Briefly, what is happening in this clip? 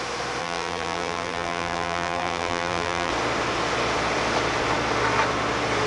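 Truck-mounted borewell drilling rig running steadily, its engine and drill head making a continuous loud machine noise.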